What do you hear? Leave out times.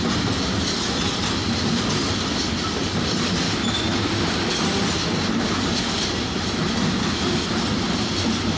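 Long freight train of intermodal container flat wagons rolling past at steady speed: continuous rumble of the wheels on the rails with the clatter of wheelsets over rail joints.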